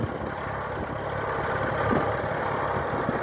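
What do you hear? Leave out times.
Cockshutt 30 tractor's four-cylinder engine running steadily at low speed, with a continuous rapid pulse of firing strokes, as the tractor is driven slowly along.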